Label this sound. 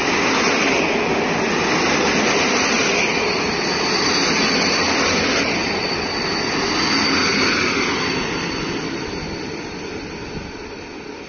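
passenger train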